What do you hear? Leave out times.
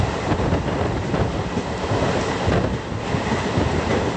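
Passenger express train running at speed, heard from a coach window: the wheels clatter steadily over the rails over a constant rush of running noise, with one sharper clank late on.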